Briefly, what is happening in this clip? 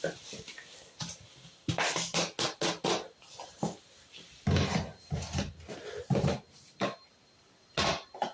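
Laundry being pushed into and handled in the drum of a front-loading washing machine.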